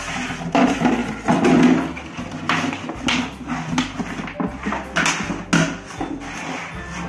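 Empty plastic jar knocking and scraping on a concrete floor as a Labrador puppy pushes it along with its nose: a run of irregular clatters and knocks, the loudest about one and a half seconds in.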